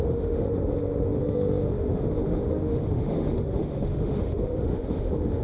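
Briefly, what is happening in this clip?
KTM Duke motorcycle running with the baffle removed from its exhaust, giving an unbaffled, louder exhaust note. The engine note holds steady for most of the stretch.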